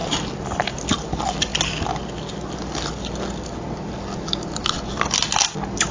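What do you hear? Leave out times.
Close-miked biting and chewing of tortilla chips: crisp, irregular crunches.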